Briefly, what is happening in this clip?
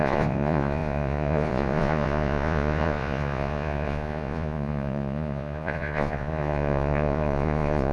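Honda Forza 300 scooter's single-cylinder engine running at low riding speed, picked up close by a handlebar-mounted camera.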